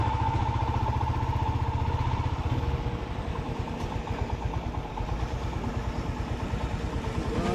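Motorcycle engine running with a rapid, even firing pulse as the bike rides over a rough gravel road. The engine eases off slightly about three seconds in.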